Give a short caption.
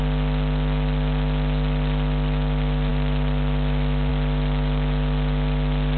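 Steady electrical mains hum at 50 Hz with a ladder of higher overtones over a faint hiss, unchanging throughout.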